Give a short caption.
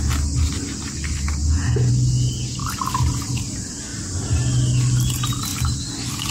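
Green plant juice trickling and dripping into a plastic cup as a cloth bag of pounded Siamese cassia leaves is squeezed out, with a few faint chirps in the background.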